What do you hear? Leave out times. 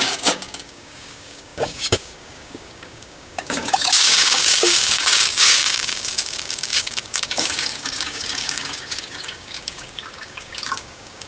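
Water being poured and splashed, with pots and utensils clattering in between, in several separate bursts.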